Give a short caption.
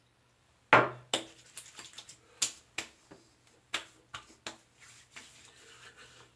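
Hands slapping and patting aftershave splash onto a freshly shaved face.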